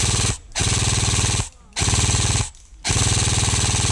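Airsoft gun firing on full auto, four quick bursts of rapid, evenly spaced shots with short pauses between them, the longest near the end.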